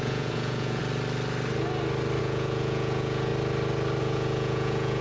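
Single-cylinder diesel engine of a high-pressure washer running steadily, driving the washer pump; its note shifts slightly a little under two seconds in.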